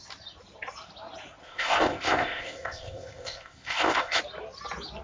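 Toothbrush bristles scrubbed across the solder side of a circuit board while a vertical-output IC is being desoldered. There are two quick pairs of brush strokes, about two seconds apart, clearing molten solder from the pins.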